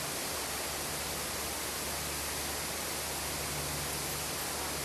quiet lake
lake rängen near stafsäter, summer day.
stafsäter recordings.
recorded july, 2008.